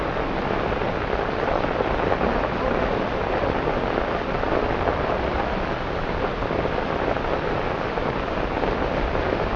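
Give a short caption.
Torrential rain falling on wet paved streets: a loud, steady, dense hiss.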